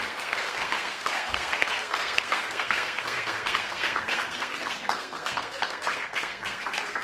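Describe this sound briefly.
A small audience applauding, dense steady clapping after a poem ends.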